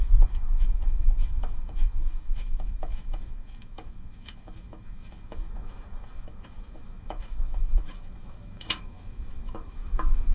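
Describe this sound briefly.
Screws being worked out of a tarp roll tube with a long-shank screwdriver.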